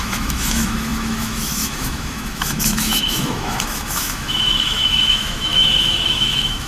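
Origami paper rustling and crinkling as a folded paper boat is pulled open by hand, with a few sharp crackles around the middle. A thin high tone sounds faintly through the second half, and the sound cuts off to silence near the end.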